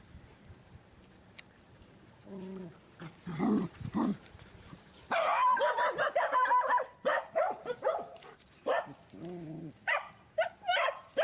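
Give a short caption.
Dogs barking.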